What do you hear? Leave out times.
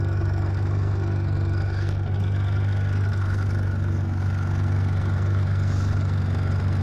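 2004 Polaris RMK 800 snowmobile's two-stroke twin engine idling steadily while the sled stands still.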